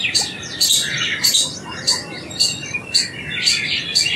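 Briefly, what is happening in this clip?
Indian palm squirrel calling.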